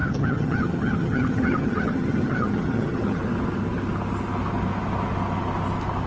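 A bird calls in a quick series of about eight short, arched notes, around three a second, during the first few seconds, over a steady low hum.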